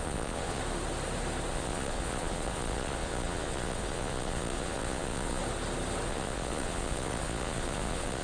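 Tractor-driven groundnut (peanut) thresher running steadily while peanut vines are fed in: the John Deere tractor's diesel engine and the threshing machine make one constant mechanical noise with no letup.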